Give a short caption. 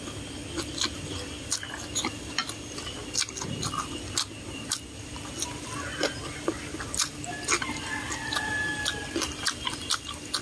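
A person eating instant noodles up close.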